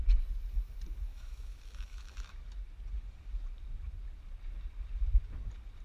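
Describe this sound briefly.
Wind rumbling on the microphone aboard a small fishing boat at sea.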